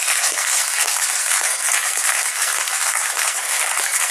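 Audience applauding steadily, with a faint regular knock about twice a second.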